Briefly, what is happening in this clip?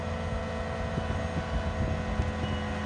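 Caterpillar compact track loader's diesel engine running steadily while it pushes and grades loose soil with a box blade.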